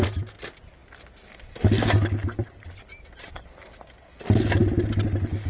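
125 cc pit bike's single-cylinder engine being kick-started three times: each kick spins it over in a short burst of rapid strokes that fades within about a second without the engine catching.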